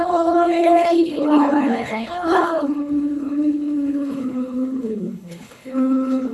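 Girls' voices singing a long held "oh", then humming two slow phrases, each dropping in pitch at its end.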